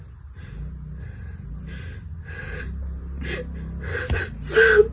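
A young woman's stifled laughter: breathy gasps about every half second, growing louder and breaking into voiced giggling near the end, over a low steady hum.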